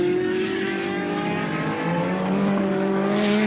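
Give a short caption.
Ferrari 488 Challenge EVO race cars' twin-turbo V8 engines accelerating hard, several at once.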